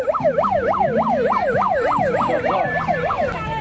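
A siren wailing in fast up-and-down sweeps, about three a second, stopping about three and a half seconds in, over crowd chatter.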